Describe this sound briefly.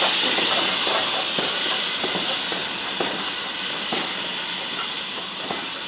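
Ivatt Class 2 2-6-0 steam locomotive hissing steam as it pulls away with its train, the hiss slowly fading as it draws off. Scattered clicks come through as the coaches roll past.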